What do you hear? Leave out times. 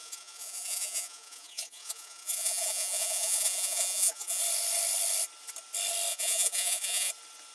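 A gouge cutting wet, green black walnut on a spinning lathe.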